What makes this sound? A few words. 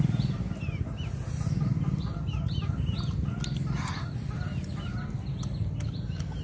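engine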